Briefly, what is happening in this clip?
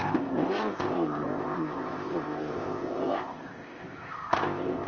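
Citroën DS3 rally car's engine revving hard and accelerating through the gears, its pitch climbing and dropping again and again as it shifts and slows for corners.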